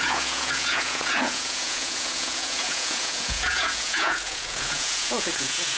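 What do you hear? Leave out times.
Shredded cabbage sizzling in a hot wok, with a metal spatula scraping and tossing it against the wok.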